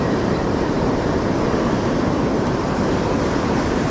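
Steady rush of breaking surf and foaming wash at the shoreline, with a dense low rumble.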